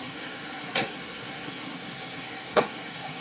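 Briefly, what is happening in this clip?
Steady hum and whir of a running homebrew 3-500Z valve linear amplifier and its bench equipment.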